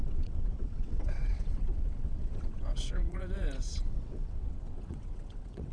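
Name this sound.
wind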